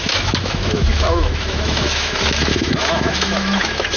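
Knocks and clatter of boxes and a folded table being pushed into a car boot, a few sharp strikes in the first second and more around the middle, with brief talk over them.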